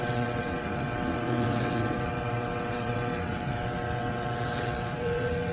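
Andis Master corded hair clippers buzzing steadily as they cut hair with the blade opened all the way.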